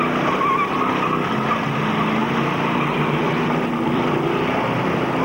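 Several demolition-derby cars' V8 engines running and revving together, a steady mixed engine drone without a distinct crash.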